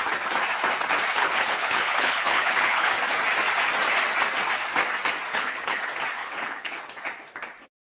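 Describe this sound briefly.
Applause.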